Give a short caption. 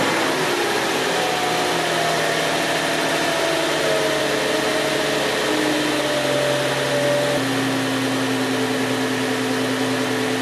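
Infiniti G35's 3.5-litre V6 idling. The idle speed eases slowly down.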